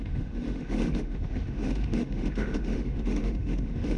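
Road bike rolling over an unpaved trail: a steady low rumble of wind on the microphone and tyre noise, with frequent small rattling clicks.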